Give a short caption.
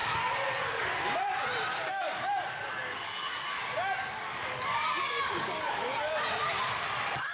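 Sneakers squeaking on a hardwood volleyball court, short squeaks over and over, with the occasional sharp smack of the ball being hit. Voices of players and onlookers run throughout in a large, reverberant gym.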